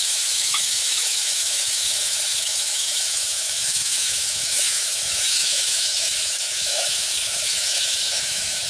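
Onion, bell pepper, scallion, hot pepper, tomato and sausage frying in oil in a pot: a steady sizzling hiss.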